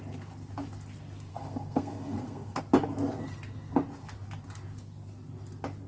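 Silicone spatula stirring and folding a thick spinach-and-yogurt paste in a non-stick pan: soft wet squishing and scraping, with a few light knocks against the pan about two and a half and three and a half seconds in. A low steady hum runs underneath.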